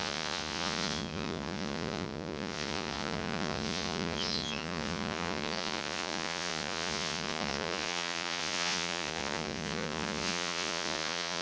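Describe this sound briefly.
Boat engine running steadily as a constant low hum, with wind buffeting the microphone and water rushing past the hull.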